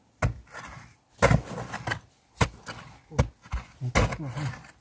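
Digging in a narrow earth tunnel: irregular knocks and scrapes in the soil, about one a second, with a few short low grunts about four seconds in.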